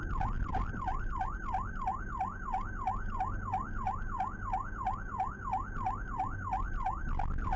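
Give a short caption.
Emergency siren on a fast yelp, its pitch rising and falling rapidly and without a break, heard inside the cabin of a Suzuki APV ambulance, with engine and road rumble beneath.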